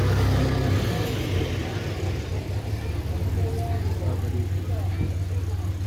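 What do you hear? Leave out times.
A pickup truck driving past.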